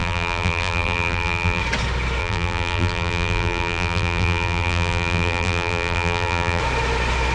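LKT 81 Turbo forestry skidder's diesel engine running steadily while it drags oak trunks, with a steady high whine over the engine note.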